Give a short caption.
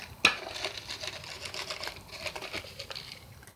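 Cats crunching dry kibble.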